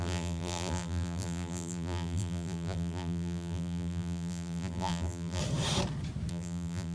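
Rustling, light scraping and small clicks of a white baseball cover piece being handled and pressed around a string-wound ball core, with a louder scrape about five seconds in, over a steady low hum.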